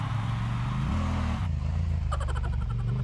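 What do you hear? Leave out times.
Motorcycle engine running under way, its pitch dipping and rising with the throttle.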